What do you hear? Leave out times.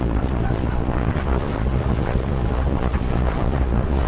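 Wind buffeting the microphone over rushing water and the steady low drone of a Honda 115 four-stroke outboard running at speed.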